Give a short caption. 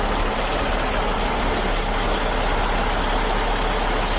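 Peterbilt 389 semi truck's diesel engine running steadily at low speed while backing.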